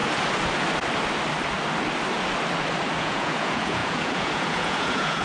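Small creek running: a steady, even rush of flowing water.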